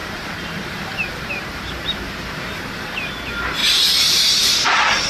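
Spatula stirring thick chicken masala in a kadhai: a hissing sizzle for about a second starting a little past halfway, then a short scrape. A few faint bird chirps come earlier.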